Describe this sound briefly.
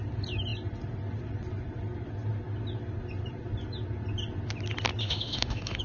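Five-day-old chicks peeping: short high chirps in quick clusters, on and off throughout, over a steady low hum.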